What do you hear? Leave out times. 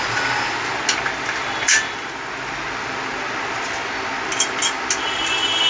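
Sharp metallic clicks and clinks of loose nuts and bolts and the iron stand's parts being handled on a wooden workbench.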